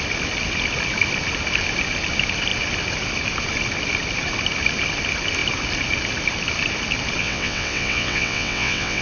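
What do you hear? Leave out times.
Shallow creek water running over rocks: a steady trickling babble with many small splashy ticks.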